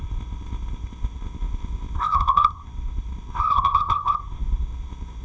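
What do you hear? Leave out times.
Zebra dove (perkutut) cooing.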